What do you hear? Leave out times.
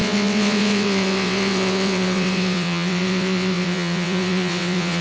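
ETFD2 electric multicopter's motors and propellers buzzing right next to the onboard camera.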